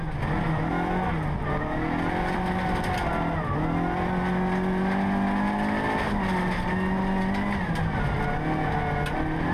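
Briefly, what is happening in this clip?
Opel Astra OPC Group H rally car's engine revving hard, heard from inside the cabin.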